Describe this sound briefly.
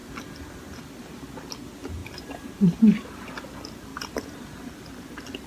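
Close-up chewing of pizza, with many small wet mouth clicks over a faint steady hum.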